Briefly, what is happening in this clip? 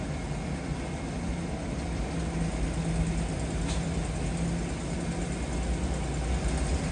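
Scania L94UB Wright Solar bus's diesel engine running steadily, heard from on board as a continuous low drone, with a few brief clicks or rattles.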